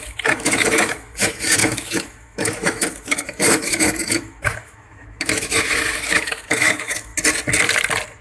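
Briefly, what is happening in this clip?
A hand-held blade scraping thick frost and ice off the inside walls of a freezer, in repeated scraping strokes with short pauses between.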